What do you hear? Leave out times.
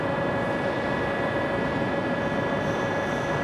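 CNC pipe bender running while its bend head swings round to bend 25 mm square tube: a loud, steady mechanical whine, several steady tones over an even noise.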